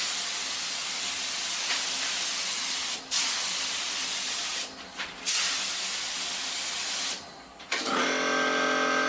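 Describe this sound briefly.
Air spray gun hissing in bursts as the trigger is pulled and released, spraying primer.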